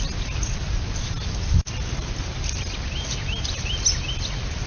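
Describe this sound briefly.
Small songbirds chirping: short, high chirps scattered throughout, with a couple of quick runs of lower repeated notes, over a steady low rumble.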